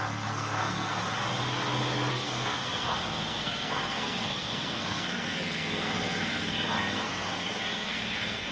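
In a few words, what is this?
film score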